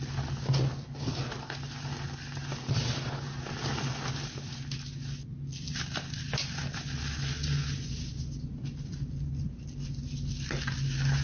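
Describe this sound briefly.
Hands crushing and squeezing dry, crumbly chalk blocks: a continuous crackling, crunching crumble of breaking pieces and powder, with a few sharper snaps.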